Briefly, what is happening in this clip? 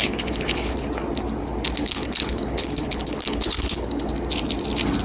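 Siberian chipmunk crunching a crisp dried vegetable chip: sharp, crackly bites and chews coming in irregular clusters.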